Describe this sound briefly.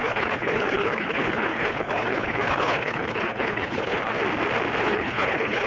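Wind rushing and buffeting over the microphone of a motorcycle's onboard camera at road speed.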